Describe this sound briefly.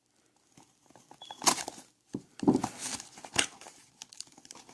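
Cardboard shipping box being torn open by hand: cardboard and packing tape ripping and scraping in several spells, with crinkling.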